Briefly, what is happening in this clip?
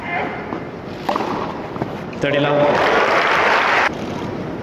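Tennis ball struck by racquets in rallies on a grass court, a series of sharp pops.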